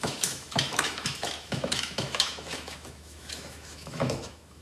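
Wooden craft sticks knocking and scraping against the plastic bottoms of storage bins while clear glue is stirred: a quick, irregular run of clicks and taps that stops near the end.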